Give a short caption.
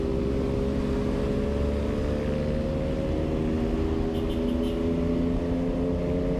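Yamaha MT-09 motorcycle's inline three-cylinder engine running at a steady cruise.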